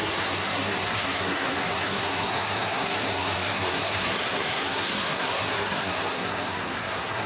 Vyskov, Czechia - whirl
whirl from place where the upper lake streams to the lower lake of the sedimentation pool.